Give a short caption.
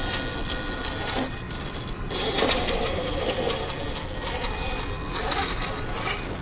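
Hobby-grade RC rock crawler's electric motor and geared drivetrain whining as it crawls over rocks, the pitch wavering up and down with the throttle.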